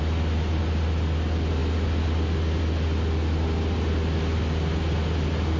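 Cabin drone of a single-engine propeller plane in flight: the piston engine and propeller run steadily as a deep, even hum, with a constant rush of airflow noise over it.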